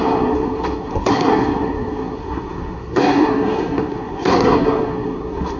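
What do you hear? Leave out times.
Tennis rally in an indoor hall: sharp pops of rackets striking the ball.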